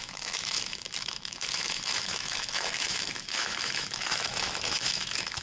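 Small clear plastic zip-lock bags of diamond-painting drills crinkling as they are handled, in irregular crackly rustles with a few louder crinkles in the middle.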